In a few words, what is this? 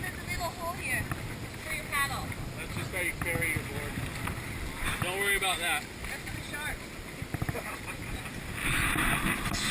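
camera handling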